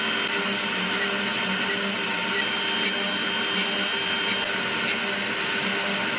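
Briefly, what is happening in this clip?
Desktop CNC spindle running steadily with a high whine while a 1/8-inch single-flute end mill cuts wood on an adaptive roughing toolpath.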